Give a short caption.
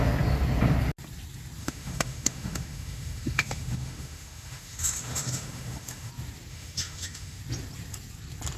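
Light clicks and clinks of small metal motorbike drum-brake parts being handled and wiped clean, coming irregularly.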